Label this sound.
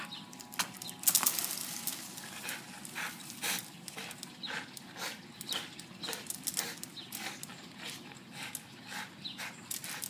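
dog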